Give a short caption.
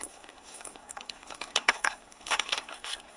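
Hard plastic toy figurines and a plastic toy car being handled: an irregular string of sharp clicks, taps and rattles, with a couple of short scrapes.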